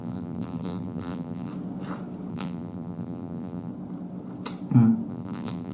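Close-up eating sounds of boiled snow crab: scattered wet clicks and smacks as the meat is pulled from the leg and chewed, with a louder short suck on the crab-leg shell about five seconds in. A faint steady low hum sits underneath.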